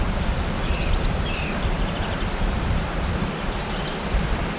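Outdoor ambience: a steady low rumble of wind on the microphone with rustling, and a few faint bird chirps around the middle.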